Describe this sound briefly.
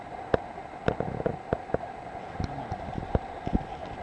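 Scattered sharp clicks and knocks of wading and handling in shallow water and dry reeds while a trout is released.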